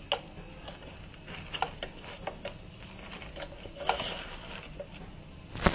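Wooden spatula tapping and scraping against the ridged nonstick plate of an electric sandwich grill as a grilled sandwich is lifted off. Light taps are scattered throughout, with one sharper knock near the end.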